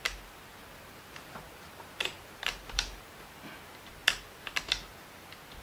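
AK-pattern rifle's safety selector lever being worked, a string of sharp metallic clicks at irregular intervals, several close together about three and a half to four and a half seconds in. The lever is stiff and is being eased by pressing it slightly away from the receiver.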